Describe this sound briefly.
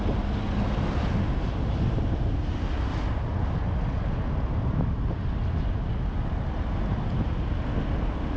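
A car driving on the road.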